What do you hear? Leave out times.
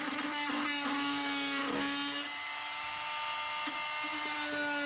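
Corded oscillating cutoff tool (oscillating multi-tool) running flat out with a high motor whine. The pitch sags and recovers again and again as the blade bites into the plastic tab it is cutting.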